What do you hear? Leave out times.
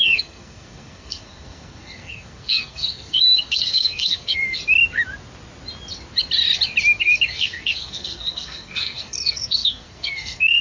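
Oriental magpie-robin singing.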